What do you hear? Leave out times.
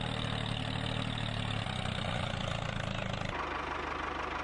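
Tractor engine running steadily with a knocking rhythm.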